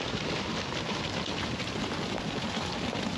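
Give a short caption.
Steady crackling, rustling background noise with scattered small clicks and a few brief high-pitched sounds.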